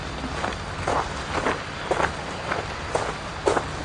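Footsteps walking on a gravel path, an even pace of about two steps a second.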